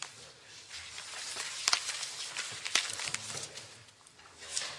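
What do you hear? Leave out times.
Paper rustling and pages being handled on a desk close to a microphone.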